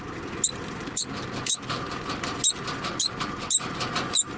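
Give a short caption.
Degu giving its alarm call.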